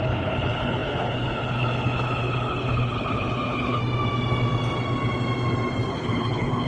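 CAF AS-14 metro train pulling into the station and slowing, its traction motors giving a whine in several tones that falls slowly in pitch as it brakes, over a steady rolling rumble.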